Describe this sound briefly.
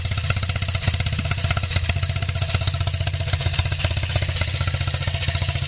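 Yamaha Badger ATV's small single-cylinder four-stroke engine idling steadily, running after a top-end rebuild with freshly lapped valves.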